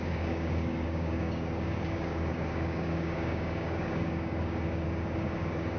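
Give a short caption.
Piper PA-28-181's four-cylinder Lycoming engine and propeller at full takeoff power, heard from inside the cockpit: a loud, steady engine note that holds level through the takeoff roll and lift-off.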